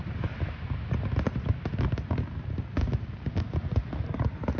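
Large aerial fireworks display: a dense barrage of shell bursts, several bangs a second over a continuous low rumble, with crackling between the bangs.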